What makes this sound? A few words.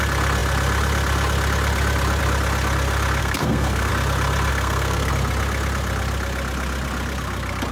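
Land Rover engine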